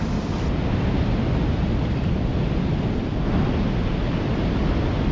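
Steady rush of a high, fast river with water pouring over a low dam's spillway, mixed with wind buffeting the microphone.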